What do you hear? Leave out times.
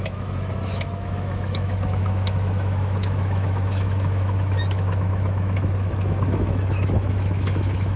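Heavy diesel construction machinery running steadily with a deep hum.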